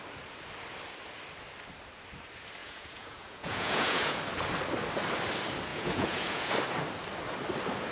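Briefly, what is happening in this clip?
Sea water rushing around a racing sailboat's hull.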